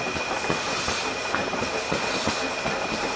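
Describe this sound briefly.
12¼-inch gauge steam locomotive with coaches, built by the Exmoor Steam Railway, pulling away from a standstill.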